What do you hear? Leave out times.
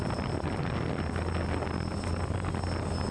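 Multirotor drone's electric motors and propellers running steadily, heard from the camera mounted on the drone: a constant low hum under a dense rushing noise, with a thin high whine above it.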